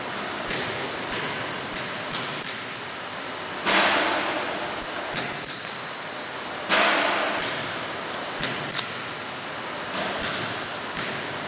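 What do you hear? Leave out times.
Basketball bouncing on a hardwood gym floor during a dribbling and pull-up jump-shot drill, each bounce echoing around the large gym.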